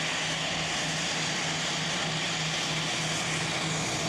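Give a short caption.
Airbus A320-family airliner's twin jet engines running at taxi power as it rolls slowly past, a steady loud rumble with a low hum and thin high-pitched whistling whine on top.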